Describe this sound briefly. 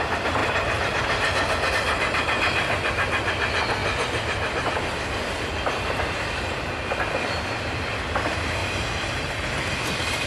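Norfolk Southern freight train's cars rolling past.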